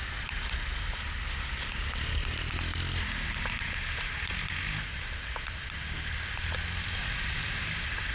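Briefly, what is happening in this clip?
Heavy rain, with drops striking the GoPro's housing as irregular sharp taps over a steady rain hiss and a low rumble.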